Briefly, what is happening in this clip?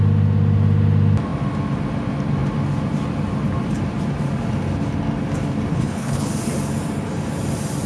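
Train running.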